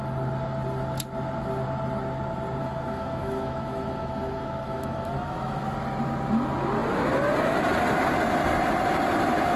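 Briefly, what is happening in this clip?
HP ProLiant DL580 G4 server fans humming steadily while the CPU module is handled and slid into the chassis, with a few sharp clicks and knocks.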